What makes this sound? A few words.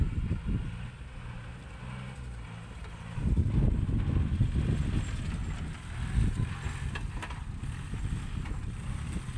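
tractor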